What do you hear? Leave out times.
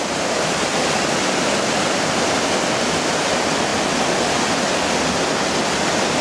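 Small mountain waterfall and stream rushing over boulders.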